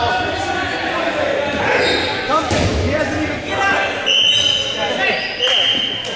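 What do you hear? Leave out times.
Players shouting and talking over each other in an echoing gymnasium during a dodgeball game, with dodgeballs thumping on the wooden floor.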